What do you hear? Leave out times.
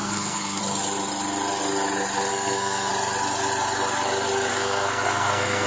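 Walk-behind gas lawn mower's small engine running steadily under load while mowing grass.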